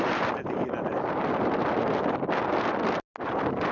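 Strong mountain wind buffeting the camera microphone, a steady rumbling roar that drops out for an instant a little over three seconds in.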